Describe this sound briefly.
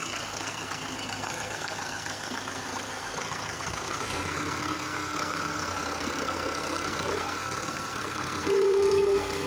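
Kubota tractor's diesel engine running steadily.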